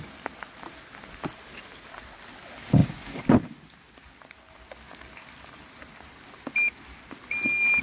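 Two heavy thumps about half a second apart as the Landxcape robotic mower's plastic body is turned over and set down on the grass. Near the end the mower's control panel gives a short high beep, then longer steady beeps.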